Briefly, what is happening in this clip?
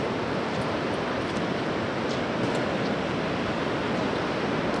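River water rushing over a weir, a steady even roar of whitewater.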